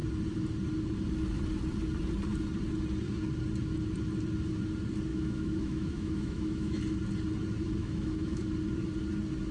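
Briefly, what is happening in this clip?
Boeing 777-200ER airliner cabin noise: a steady low rumble of the jet engines and airflow, with an even hum running through it.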